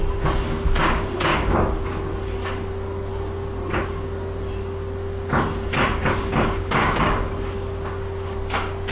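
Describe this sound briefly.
Chalk on a blackboard: quick clusters of taps and short scratches as numbers and letters are written.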